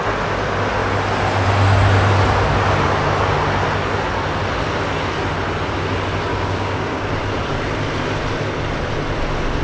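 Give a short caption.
Jet engines of a Boeing 767-300 freighter flying in to land.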